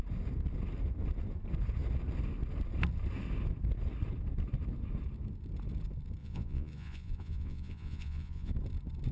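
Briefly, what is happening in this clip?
Strong wind buffeting the microphone.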